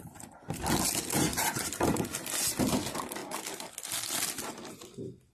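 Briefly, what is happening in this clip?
Clear plastic packaging, a rigid blister tray and a thin plastic bag, crinkling and crackling as it is handled and pulled off a figure.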